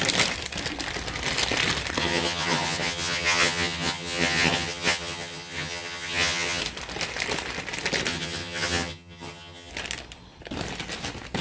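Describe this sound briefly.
Packing material crinkling and rustling as a box is unpacked by hand.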